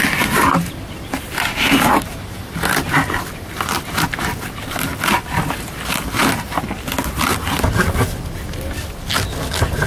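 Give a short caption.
Kitchen knife cutting fleshy nopal cactus pads into cubes on a wooden stump.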